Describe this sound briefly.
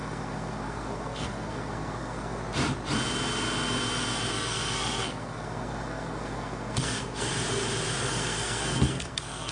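Cordless drill running in about four short bursts, boring holes through the wall for pipes, over a steady low hum.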